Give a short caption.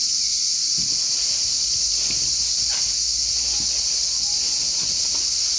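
A steady, unbroken high-pitched insect chorus, like crickets or cicadas chirring. Under it are faint, scattered taps and scrapes of a knife on a plastic cutting board as raw chicken is deboned.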